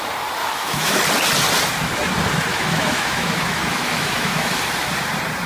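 CrossCountry Voyager diesel multiple unit passing; its underfloor diesel engines make a steady low drone that sets in about a second in. Wind and surf hiss underneath, with a short louder gust of hiss around one and a half seconds in.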